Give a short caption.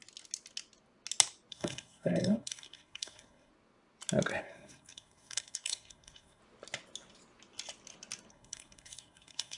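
Hard plastic parts of a Sentinel 1/12-scale VR-052T Ray action figure being handled: scattered clicks, taps and short scrapes as pieces are fitted together and joints are moved.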